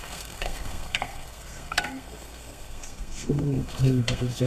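Spatula stirring and scraping cooked wheat with onion and capsicum in a stainless steel saucepan: scattered clicks and scrapes of the spatula against the pan over a light sizzle. A voice comes in over the stirring about three and a half seconds in.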